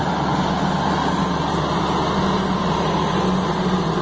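Mitsubishi L200 Triton pickup's engine running steadily under load as it tows a car up a muddy, slippery hill.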